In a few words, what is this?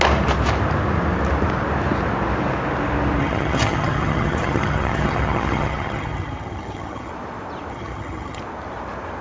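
outdoor ambience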